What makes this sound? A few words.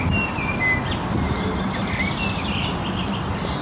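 bird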